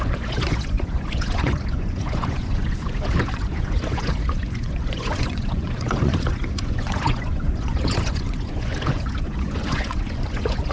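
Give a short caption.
Water lapping and splashing irregularly against the hull of a moving kayak, over a steady low wind rumble on the microphone.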